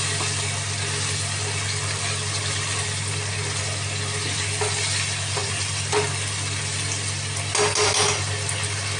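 Chicken keema in a watery yogurt gravy simmering and sizzling in a non-stick pan with a steady hiss over a low hum. A spatula stirs and scrapes against the pan, with a few single knocks and a loud cluster of knocks about seven and a half seconds in.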